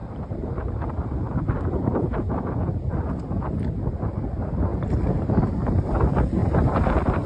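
Wind buffeting the microphone in a steady rough rush, with the wash of small waves on the beach underneath.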